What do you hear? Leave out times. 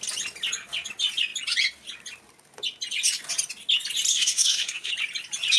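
Caged budgies chattering: a dense, unbroken stream of high chirps and warbles from several birds at once.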